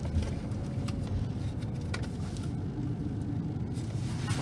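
Car engine idling, heard from inside the cabin, with a couple of faint clicks about a second and two seconds in.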